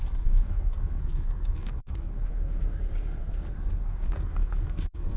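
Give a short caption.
Steady low rumble of road traffic and wind on the microphone, heard while being carried along a road, broken by a few brief dropouts in the sound.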